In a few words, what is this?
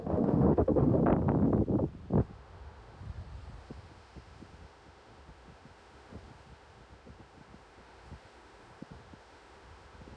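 wind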